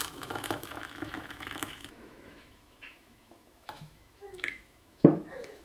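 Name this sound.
pouring water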